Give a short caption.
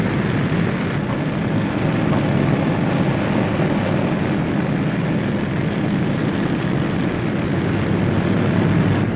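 B-17 Flying Fortress bombers' Wright Cyclone radial engines running in a steady drone as the four-engined planes taxi out.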